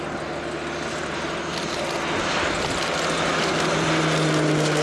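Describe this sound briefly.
Air Tractor AT-802 single-engine turboprop flying a low pass, its propeller and engine drone steady. It fades a little.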